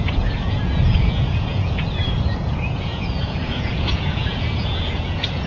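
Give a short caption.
A farm tractor's engine drones steadily.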